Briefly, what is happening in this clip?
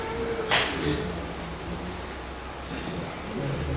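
A cricket chirping in a steady high-pitched pulse over quiet room noise, with a few soft clicks.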